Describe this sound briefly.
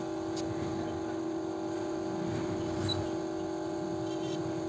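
A steady, unbroken machine hum at one pitch, over a low rumble of background noise.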